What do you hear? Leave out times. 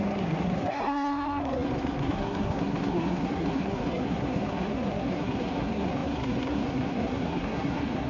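A diesel locomotive hauling a passenger train approaches and passes close by.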